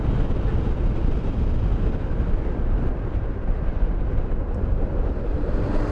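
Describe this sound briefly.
Yamaha NMAX 155 scooter's single-cylinder engine running at road speed, mixed with steady wind rumble on the rider's microphone and tyre noise.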